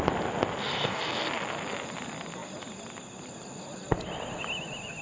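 Fireworks crackle and die away in the first second. A single sharp bang comes about four seconds in, followed by a wavering whistle from a rising firework shell that slowly falls in pitch. Crickets chirp steadily throughout.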